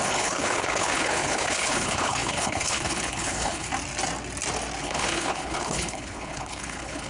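Two Beyblade Burst Turbo tops, Wonder Valtryek and Brutal Luinor, spinning and scraping across a plastic stadium floor, with rapid sharp clacks as they knock together. The rattling fades gradually as the tops lose spin.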